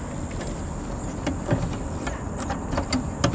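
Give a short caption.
Crickets chirring steadily, with scattered light clicks and rattles from fiber-optic connectors and patch cords being handled in a plastic cable cabinet.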